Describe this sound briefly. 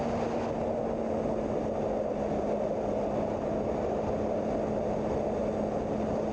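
Onboard recording of a TwinStar II electric RC plane in flight: its twin electric motors and propellers hum steadily under a rush of wind over the airframe.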